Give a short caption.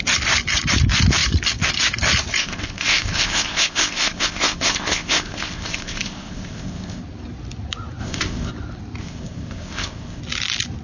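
A husky's claws scratching and digging at icy pavement and crusted snow.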